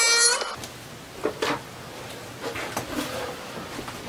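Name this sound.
chainsaw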